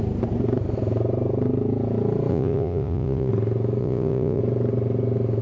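Yamaha R15 V3's single-cylinder engine idling steadily.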